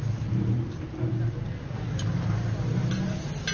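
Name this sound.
traffic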